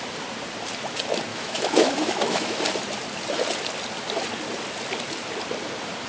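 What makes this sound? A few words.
wading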